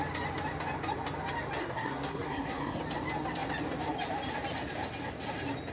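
Caterpillar D6H crawler bulldozer at close range: its diesel engine runs with a steady low drone under a constant clatter of the steel tracks as it crawls past.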